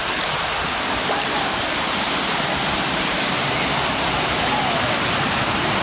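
Fast-flowing water-park river water rushing and splashing around the inner tubes, a steady rush picked up with the microphone right at the water surface.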